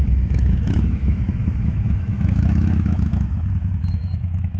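Harley-Davidson motorcycles' V-twin engines running at low revs as the bikes pull away slowly: a deep, steady rumble that swells a little about two and a half seconds in. A single sharp click about a second in.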